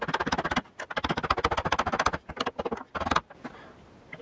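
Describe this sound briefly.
Hand tools working on a rusty old iron padlock in a bench vise.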